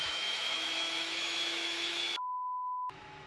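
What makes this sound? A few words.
blender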